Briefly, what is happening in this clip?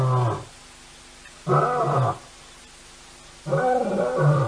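Young male lion roaring, about eight roars in a row.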